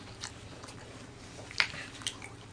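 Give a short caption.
Close-up mouth sounds of a person chewing a mouthful of crispy fried chicken sandwich: scattered crunchy crackles and wet chewing.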